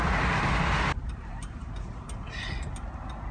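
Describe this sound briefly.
Road and engine noise inside a moving car's cabin: a steady rush with a low hum.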